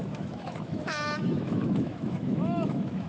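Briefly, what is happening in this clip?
Wind on the microphone beside open water, with distant voices shouting.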